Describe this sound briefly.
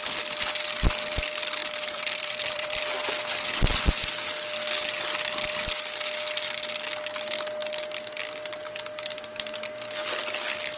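Red Shark upright vacuum cleaner running on carpet with a steady motor whine.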